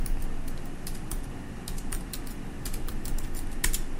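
Typing on a computer keyboard: a run of quick, irregularly spaced key clicks, with one sharper click near the end.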